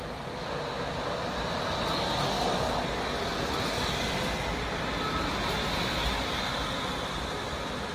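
TMK 2200 low-floor tram passing close on street track, its wheels and running gear getting louder as it draws level about two and a half seconds in and easing as it pulls away.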